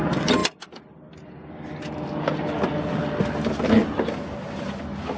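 A latch click about half a second in, then rustling and small clicks and knocks as someone gets into a pickup truck's cab.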